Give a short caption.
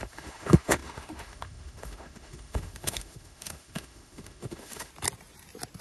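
Footsteps in trainers scrambling over loose stone rubble and gravel: irregular crunches and scrapes.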